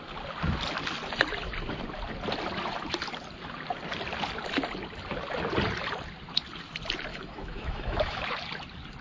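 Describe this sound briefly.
Double-bladed kayak paddle stroking through calm lake water.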